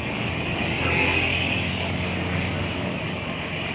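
Road traffic going past close by, with one vehicle passing at its loudest about a second in.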